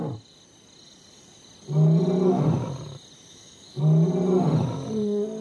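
Male African lion roaring: one long, deep roar about two seconds in and another about two seconds later, running straight into a further call near the end. It is a territorial roaring exchange with rival males before any fight.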